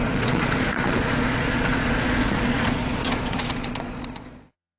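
Xerox Phaser 6022 printer running with a steady hum and a few clicks about a second in. Near the end there is a quick crackle of paper being handled, then the sound stops.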